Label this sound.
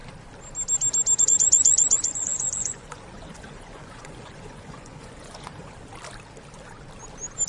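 animal call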